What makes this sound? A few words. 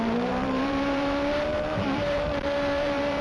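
race car engine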